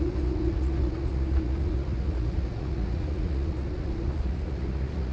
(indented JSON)
{
  "title": "Mine Nástup Tušimice - Spořice, Czech Republic - Brown Coal KU 300 S Excavator at the location.",
  "date": "2012-08-23 11:24:00",
  "description": "Sound environment in the brown coal mine Nástup near Tušimice Power Plant. The mine uses for stripping operations KU 800, SRs 1500 Series TC2 and SChRs excavators. The stripped soil is transported by long haul 1800 mm wide conveyor belt to dumping machines of the same series. Coal in the open cast mine is extracted by KU 300 S and KU 800 N Series TC1 excavators.",
  "latitude": "50.41",
  "longitude": "13.35",
  "altitude": "293",
  "timezone": "Europe/Prague"
}